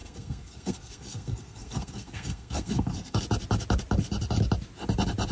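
Fine-tip 0.3 pen nib scratching on paper card, drawing a run of short hatching strokes for texture. The strokes are faint and irregular, and they come faster and closer together in the second half.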